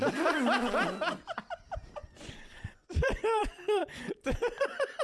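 Men laughing hard, several voices overlapping in the first couple of seconds, then one laugh breaking into quick repeated bursts in the second half.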